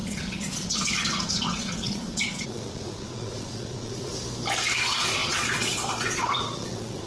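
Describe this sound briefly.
Coconut milk trickling and dripping into a stainless steel bowl as the grated coconut is wrung out in a cloth, in uneven spurts.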